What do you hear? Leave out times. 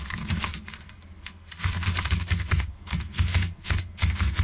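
Rapid typing.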